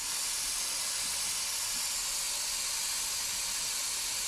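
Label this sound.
steam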